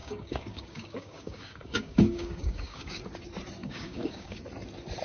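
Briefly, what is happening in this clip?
Wirehaired Pointing Griffon puppies lapping water from a steel pan and milling about.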